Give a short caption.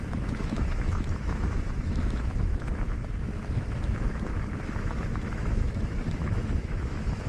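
Steady rush of wind on the microphone with mountain-bike tyres rolling over a dirt trail during a downhill ride.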